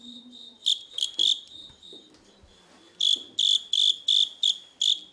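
Fighting cricket chirping in sharp, high-pitched bursts: three chirps about a second in, then a run of six at roughly three a second near the end.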